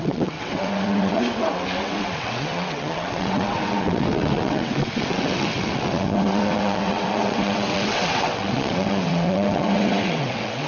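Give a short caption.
Stand-up jet ski's engine revving up and down over and over, its pitch rising and falling in waves, along with the rush of water spray as it carves tight turns.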